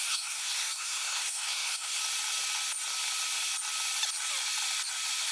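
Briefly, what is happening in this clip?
Table saw running and cutting a hardwood board, making repeated passes to cut notches for a finger joint.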